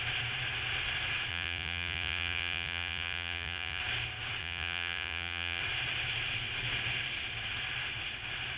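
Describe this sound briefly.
Motorcycle engine running under way, heard from a camera mounted on the bike, with heavy wind rush on the microphone. The engine note drifts up and down in pitch with the throttle.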